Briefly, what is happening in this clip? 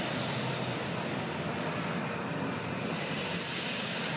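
Steady rushing noise of a steam train running.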